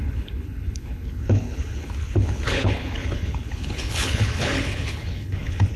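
Hand-pumped hydraulic hose crimper being worked to squeeze a crimp collar onto an air brake hose fitting: a few soft clicks and knocks from the pump strokes at uneven spacing, over a low steady hum.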